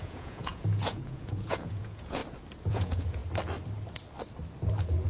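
Someone chewing a quid of Salvia divinorum leaves: wet mouth clicks and smacks roughly every half second to second, with a low hum coming and going underneath.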